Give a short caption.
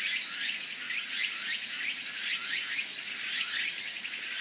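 Insects trilling steadily in the woods, a continuous high tone, with scattered light ticks throughout.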